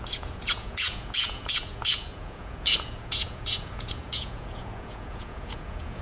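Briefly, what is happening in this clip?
Phillips screws squeaking as a screwdriver backs them out of a plastic motorcycle turn-signal lens housing.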